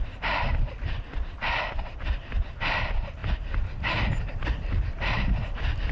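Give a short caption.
A person running.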